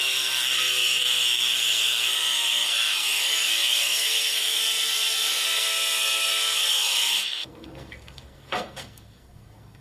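Angle grinder with a cutoff wheel cutting through a steel circular saw blade: a loud, steady high whine with grinding hiss, dipping slightly in pitch partway as the wheel loads up. It cuts off suddenly about seven and a half seconds in, followed by two faint knocks.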